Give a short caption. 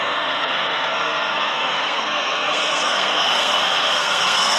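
A 1960s Marelli three-phase 400 V induction motor running free with nothing on its shaft: a steady whir with a constant whine.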